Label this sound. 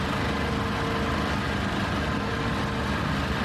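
motor drone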